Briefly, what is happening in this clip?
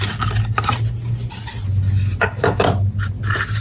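Paper and cardboard being handled: a sticker sheet, photo cards and a small card box rustling, sliding and scraping against each other.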